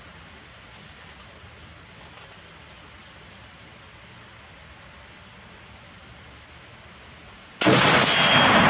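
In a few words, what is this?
rifle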